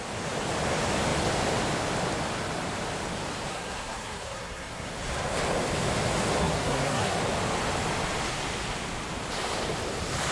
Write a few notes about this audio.
Sound of the waves, Zoom H6 XY + Rode NT4